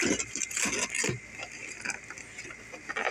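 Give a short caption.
Hands handling a cardboard box.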